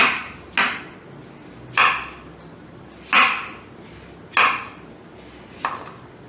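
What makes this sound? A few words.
knife chopping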